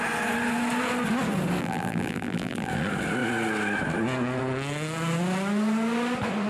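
Hyundai i20 Coupe WRC rally car's turbocharged 1.6-litre four-cylinder engine running hard through a corner. The note dips about three and a half seconds in, then rises steadily as the car accelerates away, and falls back with an upshift near the end.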